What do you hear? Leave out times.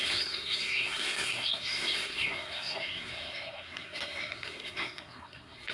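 Bean vines and leaves rustling and snapping as beans are picked by hand.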